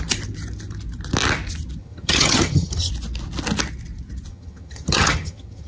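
Tarot cards being shuffled and handled in three short bursts: one about one and a half seconds in, a longer one around two and a half seconds, and one a little after five seconds.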